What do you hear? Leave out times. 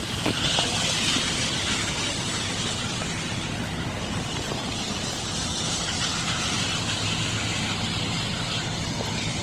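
Steady rumble and hiss of vehicles, with a constant low engine hum underneath.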